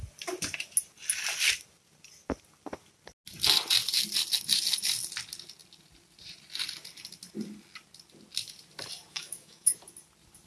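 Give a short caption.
A knife sawing through a golden-brown toasted bread sandwich: short, dry crunching scrapes of the crisp crust.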